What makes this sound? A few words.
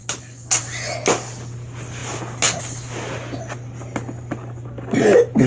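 child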